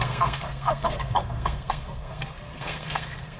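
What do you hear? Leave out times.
Chickens clucking, a string of short calls repeated throughout.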